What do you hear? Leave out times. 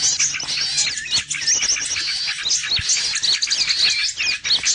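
Busy chorus of many small songbirds: rapid high chirps and trills overlapping without a break. It is a bird-trapping lure call (suara pikat) meant to draw wild birds in.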